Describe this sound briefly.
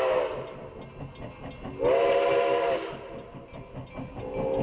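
Nickel Plate Road 765, a 2-8-4 Berkshire steam locomotive, sounding its chime whistle close by: a long blast, a short one and a long one, the pattern that ends a grade-crossing signal. After the whistle stops, the train's cars clatter and rumble over the rails as they roll past.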